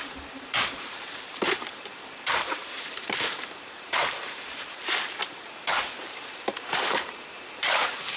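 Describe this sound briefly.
Steady high-pitched insect drone.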